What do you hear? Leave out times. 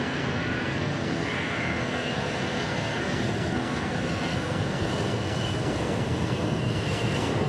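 Airliner engines growing louder.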